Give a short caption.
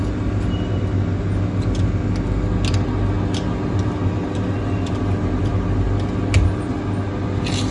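Steady hum, with a few short scratches of a cutting wire being drawn through the adhesive between a Samsung S9's cracked front glass and its display, and a couple of small clicks.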